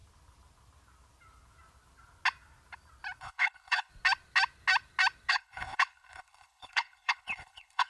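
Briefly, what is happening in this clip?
Turkey cutting.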